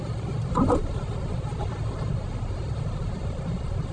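Steady low road and engine rumble heard inside a moving car's cabin, with one brief, louder sound about a second in.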